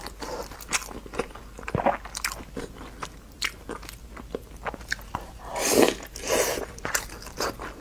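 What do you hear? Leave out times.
Close-miked eating sounds: wet chewing, biting and mouth smacking on soft, sticky rice dumplings coated in dark syrup. Many short clicks run throughout.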